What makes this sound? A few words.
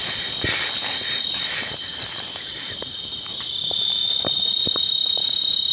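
insects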